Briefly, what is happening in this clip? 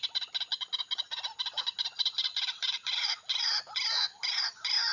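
White-breasted waterhens calling.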